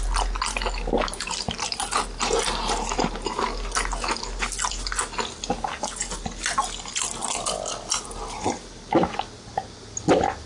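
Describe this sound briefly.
Close-miked eating sounds: wet chewing and swallowing of food.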